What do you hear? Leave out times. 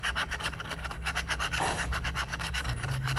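A metal key scraping the scratch-off coating from a lottery ticket in rapid back-and-forth strokes.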